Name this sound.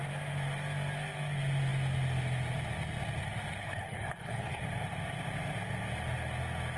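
race car engine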